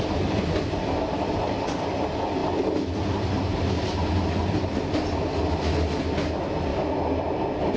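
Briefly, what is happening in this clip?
Passenger train running along the track, heard from the rear of the train: a steady, loud rumble of wheels on rail with scattered clicks and knocks as the wheels pass over rail joints.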